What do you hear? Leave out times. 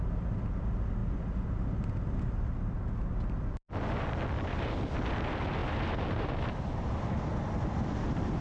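Steady road and engine rumble of a 1998 Sprinter motorhome on the move.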